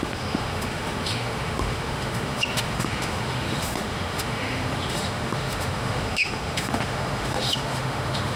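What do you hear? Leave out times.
Tennis ball being struck by rackets and bouncing on a hard court: sharp, irregularly spaced pops through a rally, over a steady background hiss.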